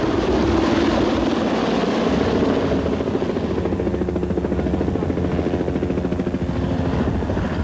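Medevac helicopter lifting off and climbing overhead, its rotor beating steadily and fast.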